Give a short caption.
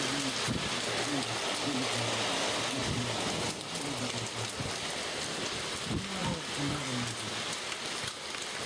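A hailstorm with rain: a steady hiss of downpour with many sharp ticks of hailstones striking tiled floor and hard surfaces.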